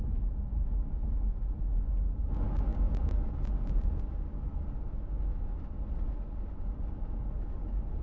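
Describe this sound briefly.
Car driving at road speed, heard from inside the cabin: a steady low rumble of tyres and engine.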